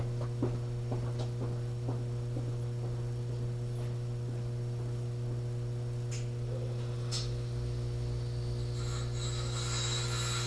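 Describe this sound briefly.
Steady electrical hum throughout.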